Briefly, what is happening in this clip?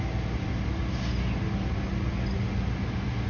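Steady low mechanical hum, engine-like, holding one constant drone with no change.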